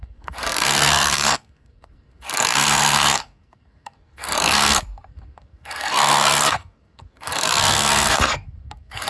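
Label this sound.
hammer drill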